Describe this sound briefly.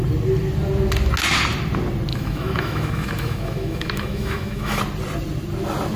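A charging cable's connectors and a phone being handled, with short clicks.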